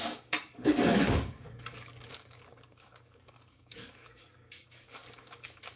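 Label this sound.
cutlery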